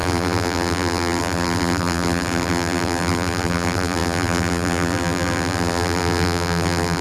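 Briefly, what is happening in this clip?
1946 Piper J-3 Cub's four-cylinder air-cooled engine and propeller running steadily at cruise power, heard from inside the cabin, with an even, unchanging drone.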